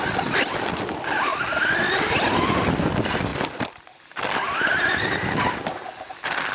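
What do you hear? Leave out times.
Electric RC truck's motor whining and rising in pitch with each burst of throttle, over the rattle of the chassis and tyres on dirt, heard from a camera mounted on the chassis.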